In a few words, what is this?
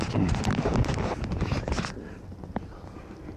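handling noise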